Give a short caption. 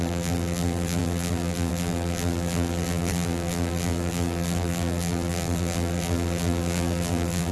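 Poulan Pro mower's small petrol engine running steadily with an even firing beat, while the throttle linkage on its carburetor is handled.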